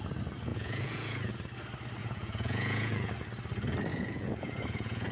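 Motorcycle engine running steadily while being ridden, heard from the rider's seat, with a few short high wavering tones over it.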